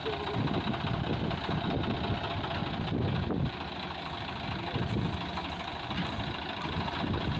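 Swaraj 855 FE tractor's three-cylinder diesel engine running steadily, briefly louder about three seconds in, then settling to an even idle.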